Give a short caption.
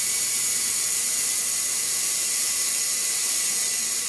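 Star SA-16R CNC Swiss-type sliding-headstock lathe running: a steady whine of several high-pitched tones over a hiss, unchanging throughout.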